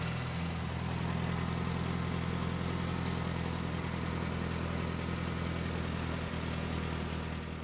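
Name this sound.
tractor engine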